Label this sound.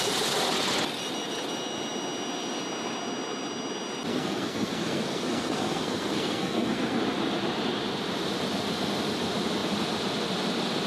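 car wash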